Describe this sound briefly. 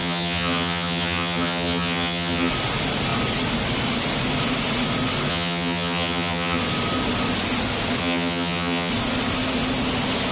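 Full-auto 5-litre tinplate paint can body production line running: a steady, loud machine noise with a low hum.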